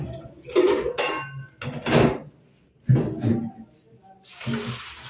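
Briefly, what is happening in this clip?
Kitchen tap running.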